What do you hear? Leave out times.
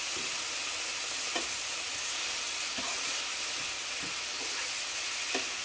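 Vegetables sizzling steadily in a hot non-stick frying pan as they are stir-fried.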